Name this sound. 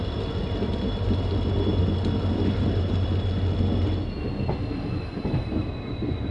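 diesel locomotive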